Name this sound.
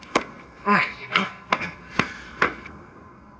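hand slaps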